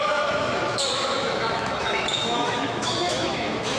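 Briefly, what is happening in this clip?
Echoing gymnasium sound of a basketball game: a basketball bouncing on the hardwood court amid the voices of players and spectators.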